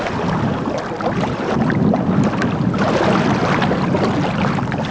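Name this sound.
water waves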